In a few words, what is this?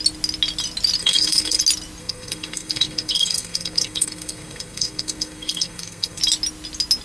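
wind chimes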